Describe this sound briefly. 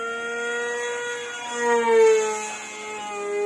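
Whine of a DIY Zagi flying wing's brushless electric motor and propeller in flight, a steady pitched tone that rises and falls in pitch.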